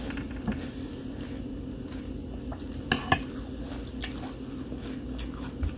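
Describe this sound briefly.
Metal spoon clicking against a cereal bowl and crunchy Fruity Pebbles being chewed, scattered small clicks over a steady low hum.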